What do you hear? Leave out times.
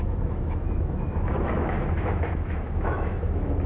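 Steady low rumble on the bridge of a container ship under way.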